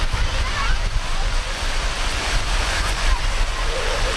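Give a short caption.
Wind buffeting the microphone in an uneven low rumble, over the steady wash of small waves breaking on the shore.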